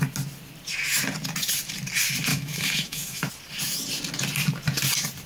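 A folded paper leaflet rustling and crinkling as it is unfolded and handled in the hands, with a few sharp ticks in the second half.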